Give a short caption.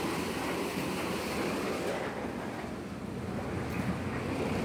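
Tractor-driven threshing machine running at work with the tractor's diesel engine powering it.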